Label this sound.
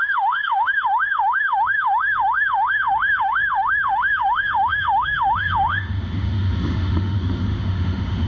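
siren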